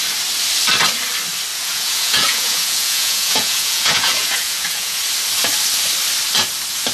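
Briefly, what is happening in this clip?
Tomato slices sizzling as they fry in a metal wok, with a steady hiss. A metal spatula scrapes and clinks against the pan again and again as they are stirred.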